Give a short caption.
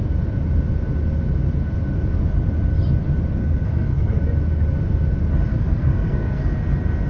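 Cabin noise of a Boeing 737-700 climbing out just after takeoff: a steady, loud rumble from the CFM56-7B engines and the airflow, with a thin steady whine over it.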